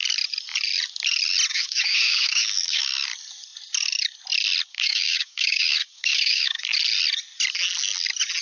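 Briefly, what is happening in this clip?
Swiftlet calling sound (suara panggil walet) played as a recording: a dense, high-pitched chorus of twittering chirps mixed with rapid clicks, the kind of call track used to lure swiftlets into a nest house.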